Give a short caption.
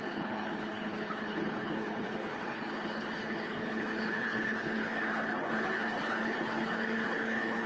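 Running sound inside the motor car of a JR East E233-series electric train.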